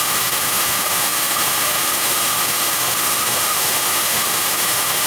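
Curry sauce with raw chicken sizzling steadily in an aluminium frying pan over a gas flame turned down low.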